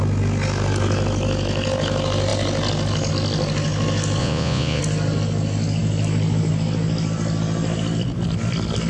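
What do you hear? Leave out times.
A motor engine running steadily with a low, even hum.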